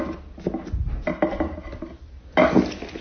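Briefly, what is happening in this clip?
Slime being poked and pressed by fingers: a dense run of wet clicks and small pops. The sound changes abruptly several times as one clip cuts to the next.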